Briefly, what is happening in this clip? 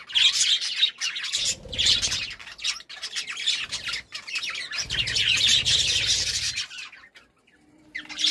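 A group of budgerigars chattering and warbling: rapid high chirps in long bursts with short pauses.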